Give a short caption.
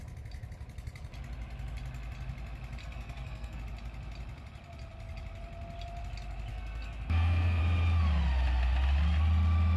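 Heavy diesel machinery running.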